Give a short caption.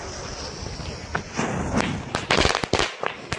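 Cluster of small Category 1 ground fireworks going off.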